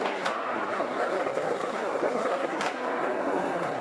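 Skateboard wheels rolling steadily on a concrete floor, with two sharp clicks, one about half a second in and another near three seconds.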